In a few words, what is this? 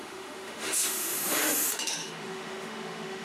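robot arm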